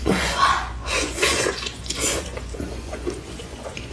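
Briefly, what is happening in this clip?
Close-miked ASMR eating of braised pork knuckle: chewing and wet mouth sounds, with gloved hands pulling the skin and meat apart, in irregular clusters of clicks.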